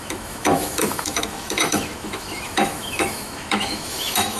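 Hydraulic bottle jack being pumped by its long steel handle under a heavy load, lifting a hitch-mounted motorcycle carrier: a sharp metallic click or clack with each stroke, about once a second, some strokes giving two clicks close together.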